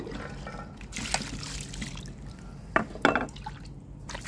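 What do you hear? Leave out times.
Small fish being washed in a stainless steel bowl: water poured in from a plastic dipper and the fish rubbed and sloshed by hand.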